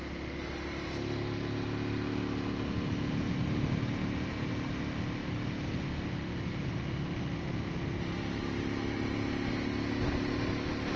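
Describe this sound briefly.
Aprilia Tuono motorcycle engine running at road speed, heard from on board over steady wind and road noise.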